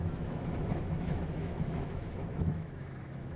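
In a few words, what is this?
bus engine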